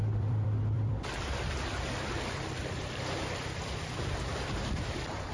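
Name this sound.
boat engine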